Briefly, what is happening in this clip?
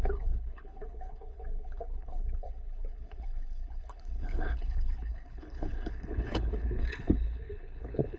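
Underwater sound through a camera housing: a steady low rumble of moving water with many scattered clicks and knocks from the diver's gear, a few of them louder.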